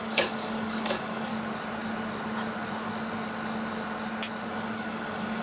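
Steady hum of a Hugos portable mini air conditioner running, with three sharp taps on top; the last and loudest, about four seconds in, has a short bright ring.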